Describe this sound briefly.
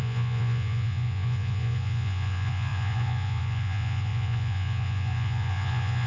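Suzuki SV650's V-twin engine running hard at speed, heard from a camera mounted on the bike.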